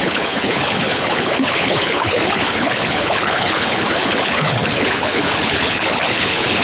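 River water running steadily, with one sharp knock about one and a half seconds in.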